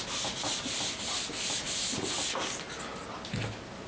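Felt eraser wiping dry-erase marker off a whiteboard in quick repeated strokes, about three a second, stopping about three seconds in. A single soft knock follows.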